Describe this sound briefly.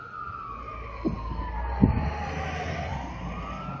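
Siren of a Freightliner FL heavy rescue fire truck.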